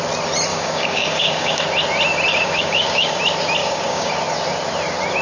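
A bird calling in a quick run of short, high chirps, about five a second, over steady outdoor background noise, with a few more chirps near the end.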